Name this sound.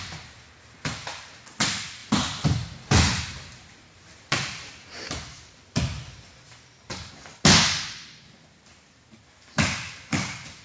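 breakfall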